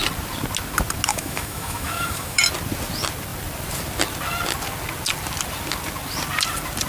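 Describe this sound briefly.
Close-up eating sounds: scattered sharp clicks of a spoon against a plate, with chewing. Hens cluck briefly now and then in the background.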